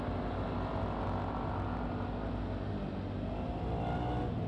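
Honda Beat scooter's engine running through an MP7 regulation 'hiung' aftermarket exhaust while riding, under heavy wind noise on the microphone. Its note rises briefly about three and a half seconds in.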